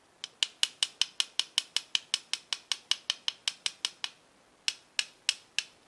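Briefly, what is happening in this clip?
Small hammer tapping quickly on a rusty steel padlock.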